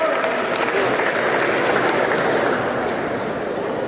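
Audience applauding steadily, easing off slightly toward the end.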